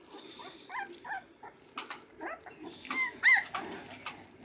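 Young puppies squeaking and yipping in a litter: a string of short, high cries, with one loud yelp about three and a half seconds in.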